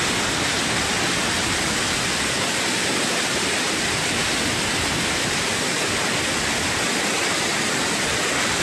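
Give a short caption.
Whangarei Falls in flood, a large volume of muddy storm water rushing over the rapids and plunging down the falls in a loud, steady, unbroken rush.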